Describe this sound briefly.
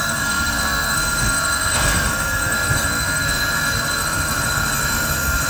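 Baldwin 0-6-0 steam locomotive standing with steam up: a steady hiss and low rumble with a constant high-pitched whine throughout.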